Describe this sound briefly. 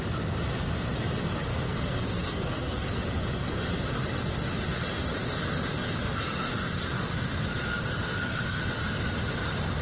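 Pratt & Whitney F117 turbofan engines of a C-17 Globemaster III running on the ground: a steady, loud jet roar with a deep rumble and a high hiss.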